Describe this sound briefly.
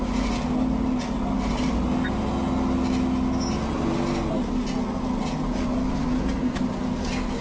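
Alexander Dennis Enviro 400 double-decker bus's diesel engine running steadily under way, heard from inside on the upper deck.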